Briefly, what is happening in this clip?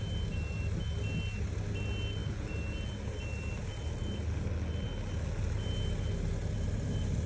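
Pneumatic-tyred road roller's diesel engine running as the roller compacts fresh asphalt.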